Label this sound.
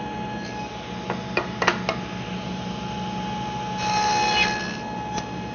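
table saw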